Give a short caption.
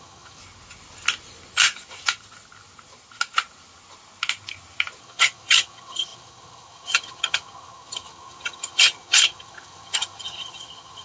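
Sharp mechanical clicks and clacks from a Sig Sauer P365 air pistol being worked by hand and field-stripped, the slide and parts snapping.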